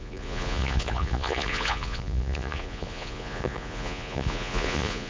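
A hooked king salmon splashing and thrashing at the water's surface as it is netted, the loudest splashes about one to two seconds in and a few smaller ones near the end, over a low rumble of wind on the microphone.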